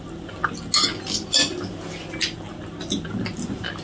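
Metal spoons clinking and scraping against china plates while eating: a few sharp clinks in the first two and a half seconds, the loudest about one and a half seconds in, then only fainter taps.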